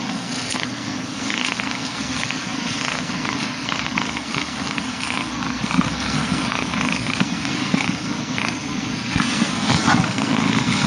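Ginger Scottish Fold kitten purring steadily, with a few sharp knocks about eight and a half to nine and a half seconds in as it pushes up against the camera.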